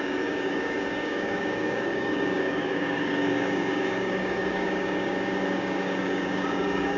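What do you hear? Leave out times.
Rainbow vacuum's motor running steadily with a high whine, drawing through the AquaMate carpet shampooer head as it is pushed over carpet on the wash (soap) cycle.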